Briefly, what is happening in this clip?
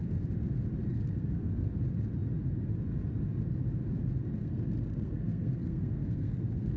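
Cabin noise of a Boeing 737-800's CFM56-7B jet engines heard from a seat over the wing, a deep steady rumble.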